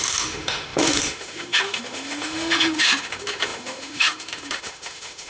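Socket ratchet wrench clicking rapidly as it turns the stator bolts of a refrigerator compressor, with a few sharp metal knocks. A squeak rises and falls in pitch twice, from about one and a half seconds in.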